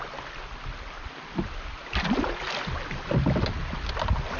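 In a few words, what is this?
river water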